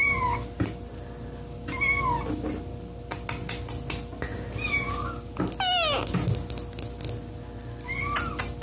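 Balinese kitten meowing, about six high, thin meows, the loudest at the start and a long falling one a little past halfway. Between the meows come runs of quick, sharp clicks.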